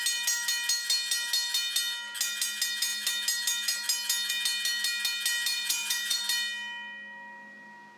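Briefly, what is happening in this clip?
Safetran mechanical railroad-crossing bell ringing, pretty loud: its electrically driven striker hammers the gong in a fast, even rhythm, with ringing tones sustained under the strikes.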